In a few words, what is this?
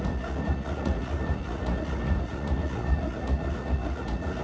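treadmill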